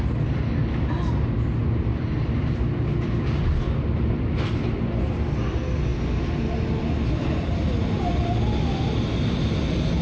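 Tokyo Metro Namboku Line subway train pulling out of a station, heard from inside the carriage: a steady low rumble of running noise as it gathers speed.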